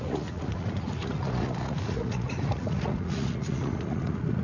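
Wind buffeting the microphone on a small inflatable boat, a steady low rumble, with light knocks and rustles of scuba gear as a diver's tank harness is fitted.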